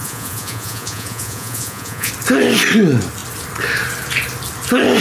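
A man's held-in sneezes, set off by the smell of ghost pepper hot sauce: two loud, stifled bursts with a falling voice, the first about two and a half seconds in and the second near the end.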